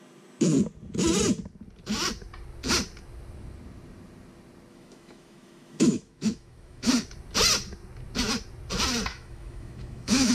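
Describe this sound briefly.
Axial Capra 1.9 RC rock crawler's electric motors run in a long series of short bursts, about two dozen, with two longer pauses, as the drive and steering are tested from the transmitter.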